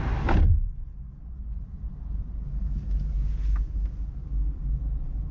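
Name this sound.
car interior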